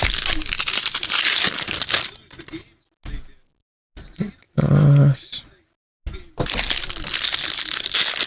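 Crinkling and tearing of a foil trading-card pack wrapper and handling of the cards, in two bursts of about two seconds each, with a short vocal sound between them and a voice starting near the end.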